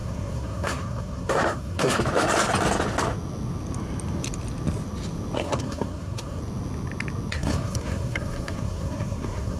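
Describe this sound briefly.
Bursts of light clicking and clattering as small hand tools (tweezers, a soldering iron) and a charger's circuit board and plastic housing are handled and set down on the table, with a few scattered single clicks later on.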